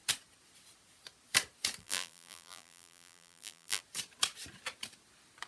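Tarot cards being shuffled by hand: soft, irregular snaps and slides of card on card, some coming in quick clusters.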